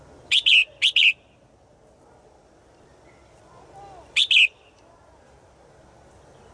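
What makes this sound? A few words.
bulbul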